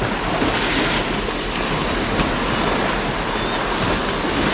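Wind buffeting the microphone over the steady wash of the sea against the rocks.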